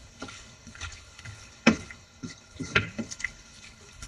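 A wooden spoon stirring ground turkey and vegetables in a stainless steel skillet, scraping and knocking against the pan, loudest about two seconds in and near three seconds, over a faint sizzle from the pan on reduced heat.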